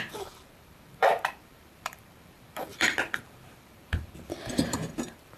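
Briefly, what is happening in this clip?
Plastic flip-top cap of a sauce bottle being worked open.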